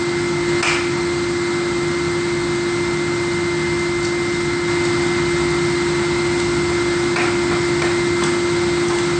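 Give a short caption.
Vacuum cleaner running steadily with a constant hum.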